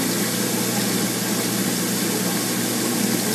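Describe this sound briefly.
Dry ice bubbling in water in a frosted plastic cup: a steady bubbling hiss with a low steady hum underneath.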